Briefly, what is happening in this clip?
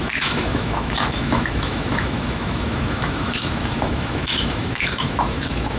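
A person chewing soft, sticky Filipino rice and cassava cakes (kakanin) close to the microphone, with short mouth clicks at irregular intervals.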